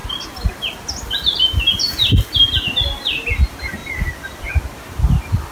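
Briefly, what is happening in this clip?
Songbird singing in the garden: short chirping notes.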